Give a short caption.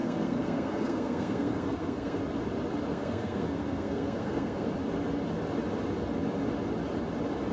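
Steady loud mechanical hum and rush, a machine running without change.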